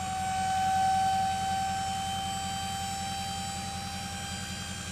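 Dump trailer's electric hydraulic pump running with a steady whine and a low, fast pulsing underneath as it raises the bed under a heavy log load. It is loudest about a second in.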